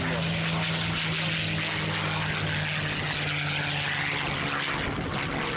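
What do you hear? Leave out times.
Piston-engined propeller warbird flying past, its engine giving a steady note over a loud propeller roar.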